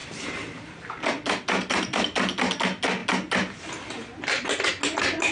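Piano accordion's button mechanism clicking as buttons are pressed without any notes sounding, about two to three clicks half a second in two runs with a short pause between.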